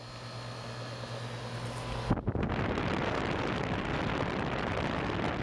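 2003 Carrier outdoor air conditioner condenser unit running with a steady hum. About two seconds in, a loud rush of air takes over as the top fan's discharge blows across the microphone.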